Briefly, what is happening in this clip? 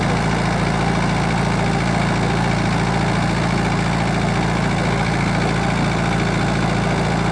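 Tractor engine running steadily at constant speed, driving a water pump through a large suction hose; an even low hum that doesn't change.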